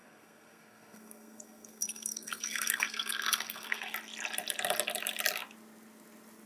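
Coffee poured from a glass carafe into a ceramic cup on a saucer: a splashing trickle that starts about two seconds in and stops after about three and a half seconds.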